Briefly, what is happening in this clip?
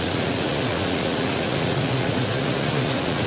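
Rounded gravel pouring steadily out of a barge hold through an unloading chute: a continuous rushing rattle of stones, with a low steady hum underneath.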